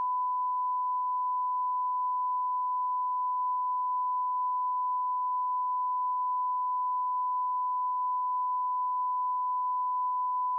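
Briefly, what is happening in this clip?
Continuous 1 kHz sine-wave test tone, the audio line-up signal that goes with a television test card: one steady, unbroken pitch.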